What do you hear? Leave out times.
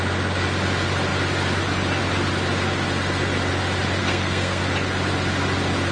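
Truck-mounted borewell drilling rig's engine and air compressor running with a steady low hum.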